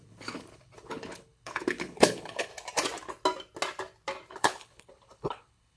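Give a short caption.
Slime being squished and worked by hand.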